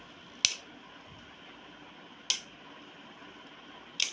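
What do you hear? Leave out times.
Two spinning Beyblade Burst tops, Victory Valtryek and Storm Spriggan, clacking sharply as they knock into each other in a plastic-lined cardboard box stadium, about eight irregular hits over a faint steady whirr.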